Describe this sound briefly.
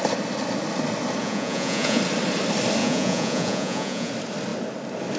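Ocean surf breaking and washing onto a sandy beach, mixed with wind noise on the microphone.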